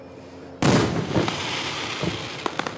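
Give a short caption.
Fireworks: a few scattered pops.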